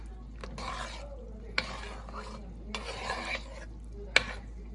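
A spoon stirring chicken pieces into thick chicken tikka masala sauce in a pan, in three long scraping strokes, with two sharp clicks of the utensil against the pan.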